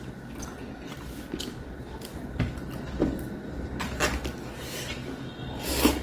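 Close-miked eating sounds: chewing and wet mouth clicks, with fingers squishing rice and fish curry on the plate. The loudest smack comes near the end as a handful of rice goes into the mouth.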